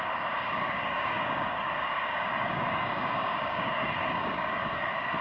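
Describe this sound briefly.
Jet engines of a twin-engine widebody airliner running steadily as it rolls away down the runway, a constant even noise with no changes.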